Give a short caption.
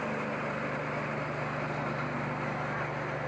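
KD 580 WG Pro mini rice huller driven by its small engine, running steadily: a constant engine hum under a dense milling noise.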